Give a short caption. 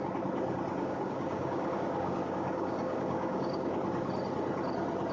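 2008 Ford F250's 6.8-litre Triton V10 idling steadily from the exhaust, still cold from an overnight sit.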